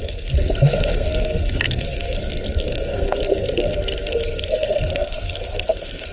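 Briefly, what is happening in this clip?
Water sloshing and gurgling around a waterproof action camera moved through the sea just below the surface, with a steady low rumble and many scattered short clicks and knocks.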